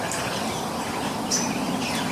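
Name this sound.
birds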